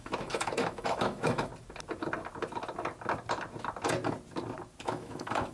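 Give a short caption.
Hand ratchet clicking in quick runs while the clutch assembly's mounting bolts are tightened in a cross pattern, with short pauses between bolts.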